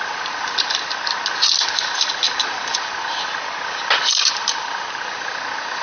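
Light clicks and rattles of a Tomica Limited Toyota 86 diecast metal model car being turned in the fingers, its opening doors being worked. A cluster of clicks comes about a second in, and the loudest about four seconds in.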